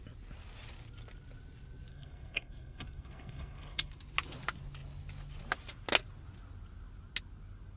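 Small handling and eating noises in a parked car's cabin: about half a dozen scattered sharp clicks and crinkles over a low steady hum.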